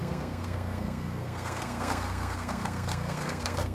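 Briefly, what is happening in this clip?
Skateboard trucks grinding along a metal handrail, a steady rumbling scrape.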